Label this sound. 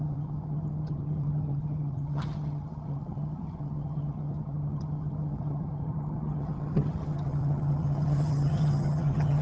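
trolling motor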